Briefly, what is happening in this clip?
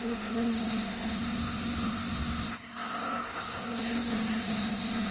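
Handheld rotary tool with a mounted grinding stone, its motor whining steadily as the stone grinds and smooths the aluminium exhaust port of a two-stroke chainsaw cylinder.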